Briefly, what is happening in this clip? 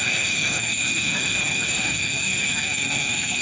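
Steady night chorus of insects, a continuous high-pitched trilling at several pitches at once, with faint short chirps scattered through it.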